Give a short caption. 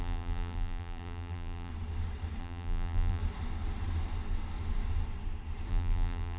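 Wind rushing over the microphone in a steady, heavy low rumble, with road noise from a fast downhill run on rough, patched asphalt.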